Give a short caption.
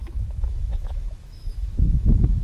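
A few faint soft clicks over near quiet from an underwater camera.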